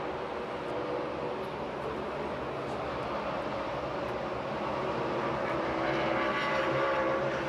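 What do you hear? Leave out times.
NASCAR Cup stock cars' V8 engines racing in a pack.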